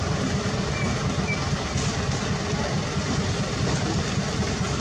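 Steady low rumbling noise, with two brief faint high chirps about a second in.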